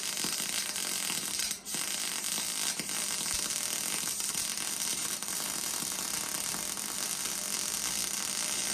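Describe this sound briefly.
Electric arc welding a bead on galvanized Unistrut steel channel.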